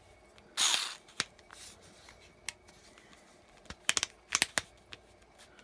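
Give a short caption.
Plastic torque-setting collar of a Hyper Tough 4V cordless screwdriver being forced round by hand, giving irregular clusters of sharp clicks and a brief scrape; the collar is sticking on its drill setting and turns only with effort.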